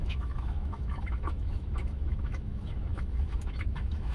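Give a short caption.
A person chewing and biting into smoked BBQ chicken wings.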